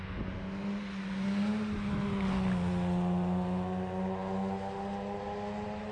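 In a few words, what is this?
car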